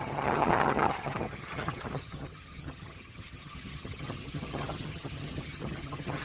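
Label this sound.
wind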